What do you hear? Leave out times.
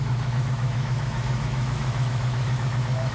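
Mopar 440 big-block V8 running steadily, its newly fitted camshaft having just been run in.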